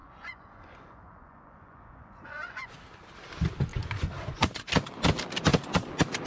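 A flock of geese honking as they come in, then a rapid volley of shotgun blasts from several guns, a dozen or so shots over about three seconds, with the geese still honking.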